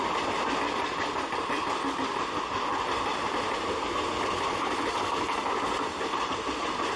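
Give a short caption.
Passenger train coaches passing close at speed: a steady rush of wheels on rail with rapid clickety-clack over the rail joints.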